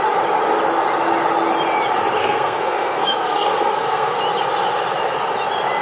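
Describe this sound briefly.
Small songbirds chirping and singing, many short high calls scattered throughout, over a steady rushing background noise.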